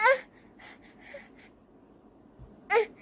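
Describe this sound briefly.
Four-month-old baby fussing and crying: a short yelp, a wavering wail, another yelp.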